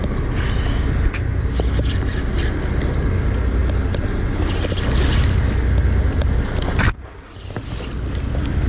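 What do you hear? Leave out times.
Wind rumbling on the microphone and sea water splashing against a boat's hull.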